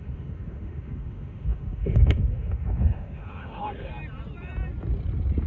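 Cricket bat striking the ball once, a sharp crack about one and a half seconds in, over a steady rumble of wind on the microphone. Players' voices shout shortly after the hit.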